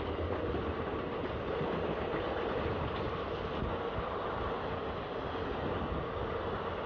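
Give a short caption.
Indian Railways passenger coaches rolling past on the adjacent track: a steady running rumble with the wheels clacking and knocking irregularly over the rail joints.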